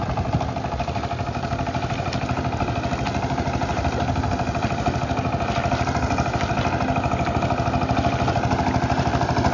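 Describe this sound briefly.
Two-wheel power tiller engine running steadily under load while the tiller churns through a flooded paddy field.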